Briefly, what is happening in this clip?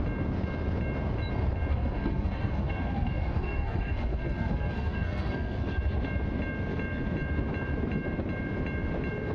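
Freight train's hopper and tank cars rolling past, a steady rumble with wheel clatter, and a steady high ringing held over it.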